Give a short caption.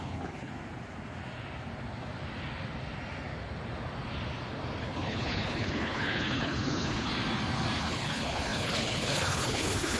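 Delta Boeing 737-900ER's CFM56-7B turbofan engines on landing approach, passing low overhead with the gear down.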